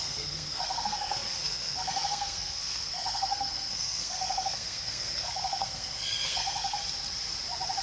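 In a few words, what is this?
bird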